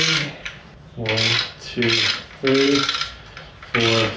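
Hand ratchet clicking in a run of short back-and-forth strokes, about six in a row, spinning out the already loosened bolts of a clutch pressure plate on an LS1 V8.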